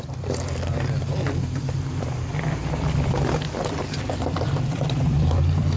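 Truck engine running with a steady low drone, growing louder about five seconds in.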